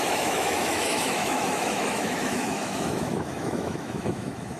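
Passenger coaches of a fast express train rushing past on the rails: a dense rumble with rapid wheel clatter and wind on the microphone. The sound drops off after about three seconds, with a single sharp knock a little after that.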